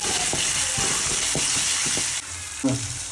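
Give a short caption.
Spoon scraping and clattering in an aluminium pot of masala-coated crab pieces.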